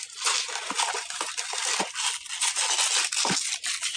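Backpack strap and pack fabric rustling and scraping as the strap is wound through the rucksack by hand, in a run of short, irregular scrapes.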